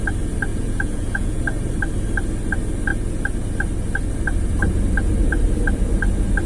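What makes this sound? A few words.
car indicator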